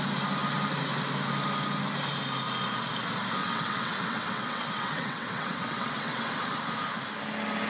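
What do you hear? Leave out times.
Crawler bulldozer's diesel engine running steadily.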